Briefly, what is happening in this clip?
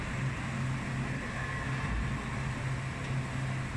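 Rotary veneer peeling lathe line running.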